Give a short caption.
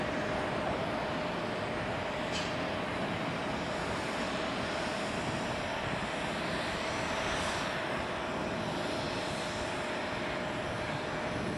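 Jet airliner engines running at taxi power: a steady rush of engine noise with a constant whine over it.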